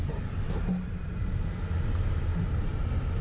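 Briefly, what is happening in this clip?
Steady low rumble of a car's engine and road noise, heard from inside the cabin as the car drives slowly through town.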